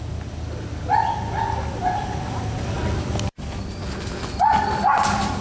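Wirehaired Pointing Griffon puppies, seven weeks old, giving short high-pitched yips and whines, a few about a second in and a louder pair about four and a half seconds in.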